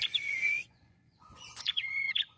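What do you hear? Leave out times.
Caged prenjak (prinia) calling: loud, sharp chirps repeated in quick runs of two to five notes.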